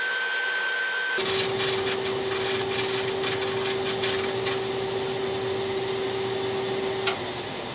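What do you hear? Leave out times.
Drum sander and dust-collection vacuum running while a wooden piece is sanded, a steady machine whine.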